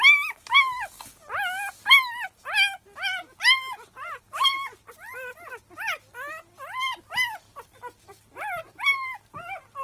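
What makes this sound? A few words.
puppy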